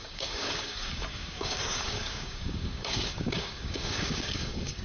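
Wooden spatula stirring masala-coated vegetables in a metal pot, with several sharp scrapes and knocks against the pot over a steady low rumble.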